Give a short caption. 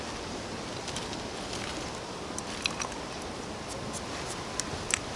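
Chopped oak galls clicking and rattling against a small metal pan as they are handled.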